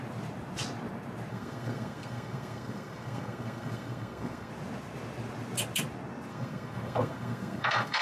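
Small metallic clicks of a hand wrench and steel bolts being worked as the actuator's mounting bolts are run in, over quiet room tone; two sharp clicks come about five and a half seconds in, followed by two louder noisy bursts near the end.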